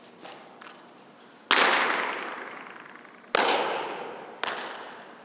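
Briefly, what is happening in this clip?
Sharp smacks of a softball into leather gloves during a fielding and throwing drill, about five in all, each ringing on in the echo of a large indoor hall.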